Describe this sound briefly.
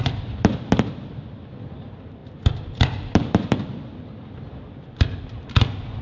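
Fireworks display: about a dozen sharp bangs of bursting shells at uneven intervals, several coming in quick clusters, over a continuous low rumble.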